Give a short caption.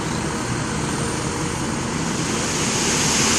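Diesel engine of a Mitsubishi Fuso dump truck running while its hydraulic tipper bed rises.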